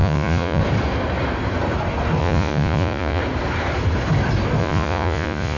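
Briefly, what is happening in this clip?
Covered hopper cars of a freight train rolling past at close range, their steel wheels clacking over the rail joints in a continuous rumble.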